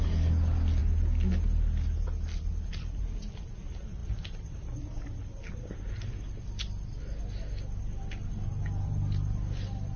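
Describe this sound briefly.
Eating by hand: fingers mixing rice and chicken curry on a plate, and chewing, with scattered small clicks and smacks. A steady high-pitched trill runs underneath.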